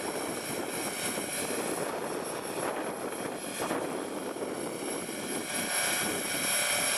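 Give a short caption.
Radio-controlled model helicopter in flight: its motor and rotors give a steady whine that rises and falls a little in pitch as it manoeuvres, with strong wind rumbling over the microphone.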